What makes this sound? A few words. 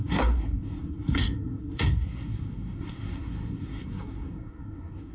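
steering wheel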